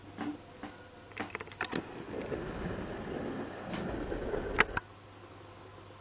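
Handling noise: a few scattered clicks, then a rustling rumble with knocks that ends in a sharp click and cuts off abruptly, over a low steady hum.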